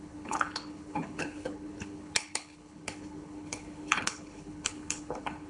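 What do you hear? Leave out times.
A bar of white chocolate being snapped into squares by hand: a quick irregular run of sharp snaps and clicks, over a faint steady hum.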